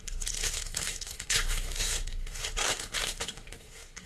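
Foil wrapper of a Panini Revolution Basketball card pack being torn open and crinkled by hand: a crackling rustle with two louder sharp crackles, about one and two and a half seconds in.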